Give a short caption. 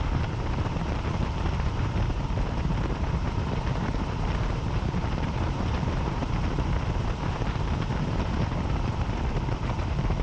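Helicopter in flight, heard from on board: a steady, loud rotor and engine drone, heaviest in the low end, with a faint steady whine above it.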